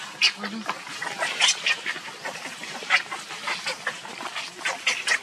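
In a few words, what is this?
baby monkey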